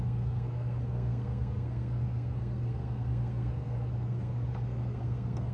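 Motor oil pouring from a quart bottle into a funnel in an engine's oil filler, a faint even trickle over a steady low hum.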